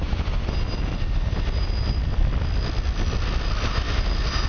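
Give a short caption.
A motor-driven buffing wheel runs with a steady low rumble.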